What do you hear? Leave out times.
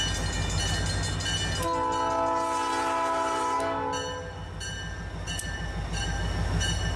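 New York, Susquehanna & Western SD40-2 diesel locomotive approaching and passing close by, its EMD 16-cylinder two-stroke diesel engine rumbling steadily. It sounds its multi-chime air horn in long blasts.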